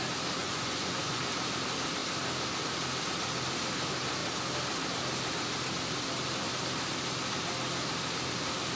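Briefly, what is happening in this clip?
A vehicle running steadily: a constant engine hum under an even rush of road and wind noise, with no change in speed or load.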